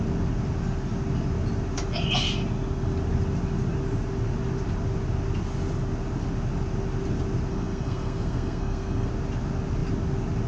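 Cabin sound of a Class 360/2 electric train running: a steady rumble of wheels on the track with a steady hum. A brief high squeak comes about two seconds in.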